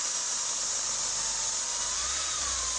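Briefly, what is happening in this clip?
Electric drill running with a steady high whine.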